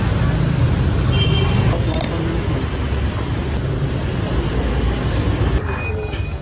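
Road traffic noise: a steady rumble of vehicles, with one sharp click about two seconds in.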